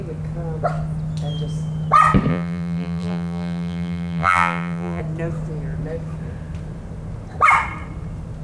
Topsail Island - A Good Life
A family's conversation is interrupted by hunters.
NC, USA, 23 December 2017, 10:42